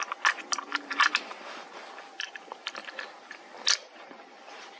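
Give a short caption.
Rifle cartridges being handled and pressed into a bolt-action rifle's magazine: a string of short, sharp, irregular clicks.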